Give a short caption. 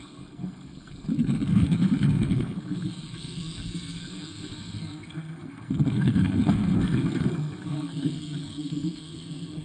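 Scuba diver breathing through a regulator underwater.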